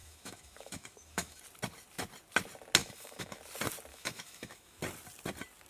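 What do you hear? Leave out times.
Metal hoe blade chopping into hard, dry earth.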